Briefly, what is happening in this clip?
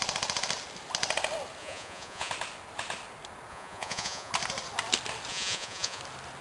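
Airsoft electric guns firing full-auto in about eight short bursts of rapid clicking.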